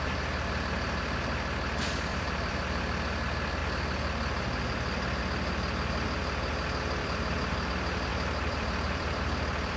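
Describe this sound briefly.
Diesel engine of a 2007 Freightliner M2 bucket truck idling steadily while the Lift-All aerial boom is worked.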